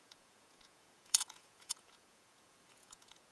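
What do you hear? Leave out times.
Hand soldering of header pins on a small circuit board: mostly quiet, with a few faint, sharp clicks and taps of the soldering iron and solder wire against the pins.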